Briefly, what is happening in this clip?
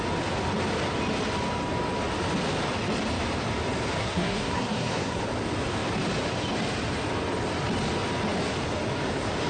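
Freight train of autorack cars rolling past at close range: a steady rumble and rattle of steel wheels on rail, with a thin wheel squeal that comes and goes.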